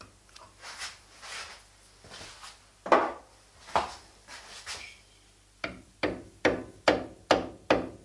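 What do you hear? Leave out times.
Hammer taps on a kart engine cylinder mounted on a lathe, knocking it toward centre while it is dialled in with a test indicator. A few scattered knocks come first.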